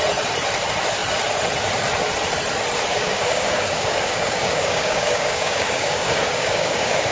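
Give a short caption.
Horizontal band sawmill running, its blade sawing along a large log as the saw head travels on its rail: a steady mechanical running noise.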